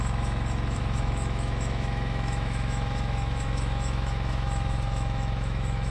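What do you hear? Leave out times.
AGCO Allis garden tractor engine running steadily as the tractor drives.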